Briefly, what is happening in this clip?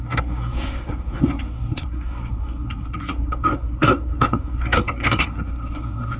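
Small scattered metallic clicks and light scrapes of a screwdriver and fingers working spade wire connectors and switch terminals inside a pressure cooker's base.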